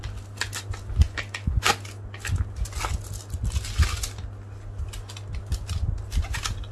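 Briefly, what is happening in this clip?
Paper rustling and crinkling as an envelope is opened and the folded letter inside is unfolded and leafed through, in short irregular crackles. A steady low hum sits underneath.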